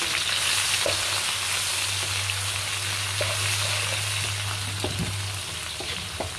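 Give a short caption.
Minced ginger, garlic and dried chillies sizzling in hot oil in a non-stick pan, the aromatics being sautéed. The sizzle gradually fades.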